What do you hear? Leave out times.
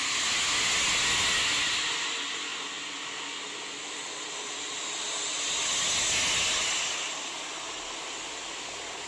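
Road traffic: a steady hiss of vehicles and idling engines.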